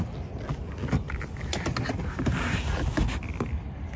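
Handling noise from a plastic car lip spoiler being moved about: several sharp clicks and knocks scattered through, over a steady low rumble.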